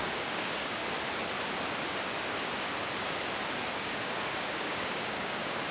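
Steady rush of a mountain stream tumbling over rocks as whitewater.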